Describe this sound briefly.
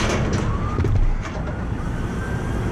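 An emergency vehicle siren.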